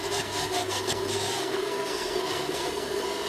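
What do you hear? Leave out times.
Wood lathe motor running steadily with a low hum, while a skew chisel cuts into the spinning wooden spindle now and then.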